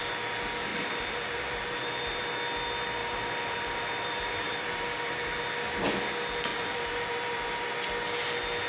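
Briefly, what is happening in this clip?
Blower pressurizing an ASTM E1105 window water-test chamber, running steadily with a constant two-pitch hum while the chamber pressure stabilizes.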